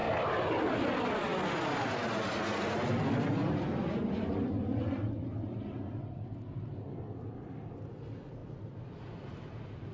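Boeing 747-8's four General Electric GEnx turbofans at takeoff power as the jet rolls past on its takeoff run. The loud jet noise carries a hollow whoosh that sweeps down and back up in pitch as the plane passes closest, then fades away from about five seconds in.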